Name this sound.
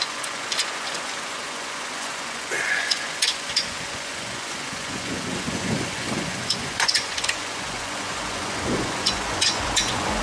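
wrench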